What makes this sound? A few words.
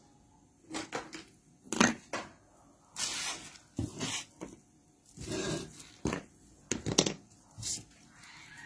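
rustling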